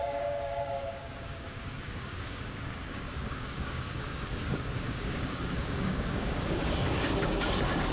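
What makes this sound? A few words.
steam train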